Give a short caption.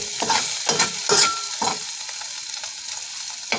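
Garlic sizzling in hot cooking oil in a pan, with a metal spatula scraping and clacking against the pan as it is stirred in quick irregular runs with short pauses. The garlic is being sautéed until golden brown.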